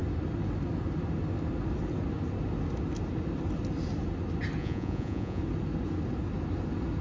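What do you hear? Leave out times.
Steady cabin rumble of an Airbus A321-231 airliner: the drone of its IAE V2500 turbofans and the airflow, heard from inside the passenger cabin.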